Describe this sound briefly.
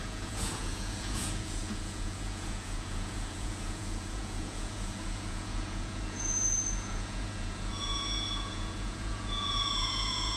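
CNC vertical machining centre running with coolant flowing and an M8 tap in the spindle: a steady machine hum.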